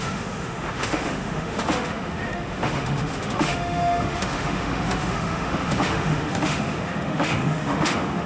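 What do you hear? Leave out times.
English Electric Class 50 diesel locomotive passing with its train.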